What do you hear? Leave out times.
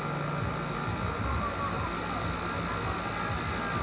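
A steady background drone with several constant high-pitched tones over an uneven low rumble, mechanical in character, with no single event standing out.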